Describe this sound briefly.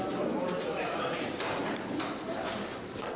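People's voices in a hard-walled room.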